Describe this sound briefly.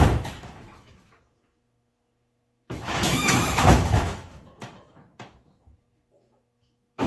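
The 1991 Chevy S10's lowrider hydraulic suspension being cycled from the switches.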